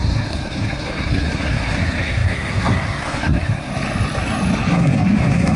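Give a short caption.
A motor vehicle engine running, over a steady outdoor noise bed.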